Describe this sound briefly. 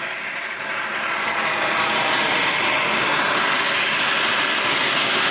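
Narrow-gauge steam locomotive working a train of freight wagons: a steady mix of exhaust and rolling noise with some hiss.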